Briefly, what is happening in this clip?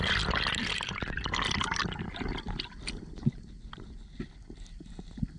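Underwater water noise as picked up by a submerged camera: continuous gurgling and sloshing with many short clicks and knocks, swelling in a few bursts of bubbling.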